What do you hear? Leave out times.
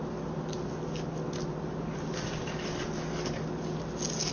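Crispy fried bacon being crumbled by hand: light crunching and crackling.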